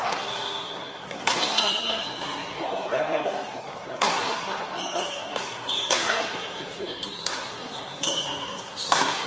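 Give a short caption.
Badminton doubles play in a large hall: many sharp racket strikes on the shuttlecock at irregular intervals, with short high squeaks and voices echoing in the hall.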